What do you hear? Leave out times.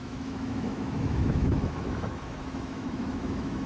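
Canal passenger boat's engine running steadily under way.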